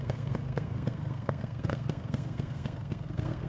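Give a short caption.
Trial motorcycle engines running at low revs and rising and falling with the throttle as the bikes climb and drop over rocks and roots, with scattered knocks and clatter from the bikes on the ground.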